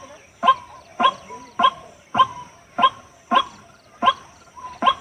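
White-breasted waterhen calling: a very regular series of short, sharp notes, a little under two a second.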